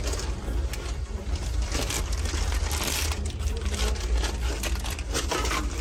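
Rustling and crinkling with scattered clicks over a low steady rumble, and one sharp knock about five seconds in.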